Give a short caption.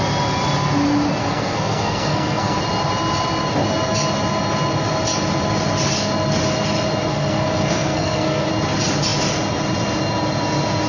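Ikarus 260.46 city bus running under way, with its Rába D10 diesel and Voith Diwa automatic gearbox: a steady engine drone with a whine that rises slowly.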